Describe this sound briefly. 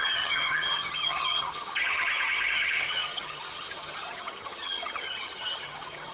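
Rainforest ambience of many birds calling and chirping.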